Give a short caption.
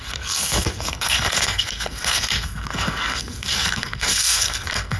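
Origami paper rustling and crinkling as hands tuck the flaps of an eight-pointed paper star together and press the folds flat, in uneven bursts.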